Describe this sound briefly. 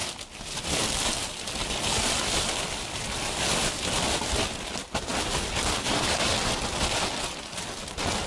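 Plastic garbage bag being handled, rustling and crinkling continuously with louder crumples here and there.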